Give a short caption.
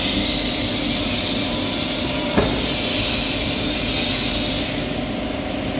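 Hydraulic power pack of a semi-automatic pet-pack straw baler running steadily: the electric motor and pump give a constant hum.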